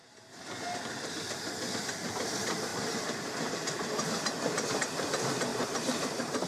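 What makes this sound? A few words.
steam locomotive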